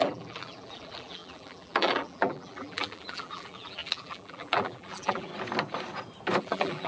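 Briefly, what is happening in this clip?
Irregular plastic clicks, creaks and knocks from handling a large plastic water jug: its cap being unscrewed and its pour spout pulled out.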